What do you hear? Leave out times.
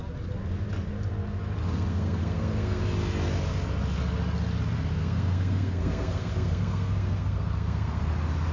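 Road traffic on a city street: cars driving past.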